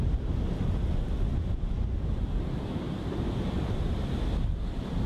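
Strong gusting wind buffeting the microphone: a loud, steady, rumbling roar with no clear engine or whistle standing out above it.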